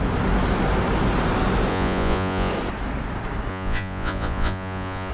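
Steel T-handle socket wrenches clinking against metal as nuts are tightened on a scooter engine, with a few sharp clinks about three and a half to four and a half seconds in. Under them runs a loud, steady rumble of vehicle noise that eases off about two and a half seconds in.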